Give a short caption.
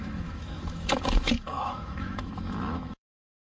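Steady low drone of distant motocross bikes running on the track.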